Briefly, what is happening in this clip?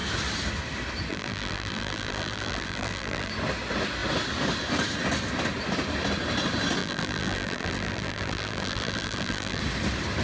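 Freight cars of a Norfolk Southern manifest train rolling past close by: a steady, loud rumble of steel wheels on rail with a rapid run of clicks as the cars go over the track.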